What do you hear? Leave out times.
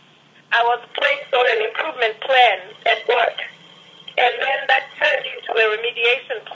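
Speech only: a woman talking steadily, with a few short pauses.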